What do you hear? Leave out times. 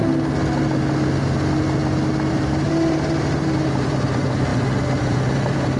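Diesel engine of a John Deere 650K LGP crawler dozer running steadily.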